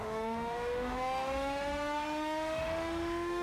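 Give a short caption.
Honda CB650R's inline-four engine making two wide-open-throttle power runs on a chassis dynamometer after an ECU flash tune.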